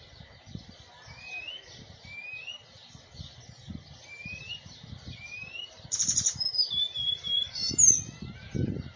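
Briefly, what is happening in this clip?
Caged Cuban bullfinch (negrito) singing.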